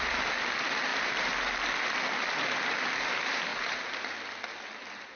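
A large audience applauding, a dense even clatter of many hands that fades out steadily over the last two seconds or so.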